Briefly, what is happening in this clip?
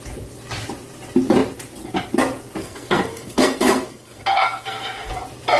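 Kitchen clatter of dishes and utensils: a string of separate clinks and knocks.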